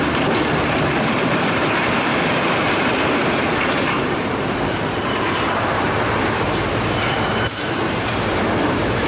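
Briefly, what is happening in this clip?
Heavy Sinotruk HOWO dump truck running its diesel engine hard while tipping, making a loud continuous rumble with a couple of sharp knocks.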